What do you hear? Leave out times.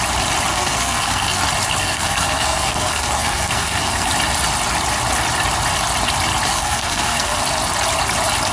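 Small garden waterfall: water pouring steadily from a spout over stones into a shallow stream, an even splashing trickle, with a low rumble underneath.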